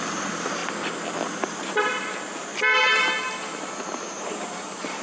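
Vehicle horn beeping twice: a short toot about two seconds in, then a louder, slightly longer one about a second later, both at a steady pitch.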